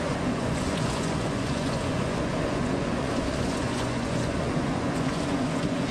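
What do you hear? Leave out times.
Commercial kitchen noise: a steady hum of equipment under frequent knocks and clatter.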